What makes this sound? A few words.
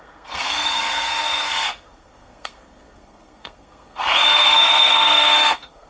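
cordless drill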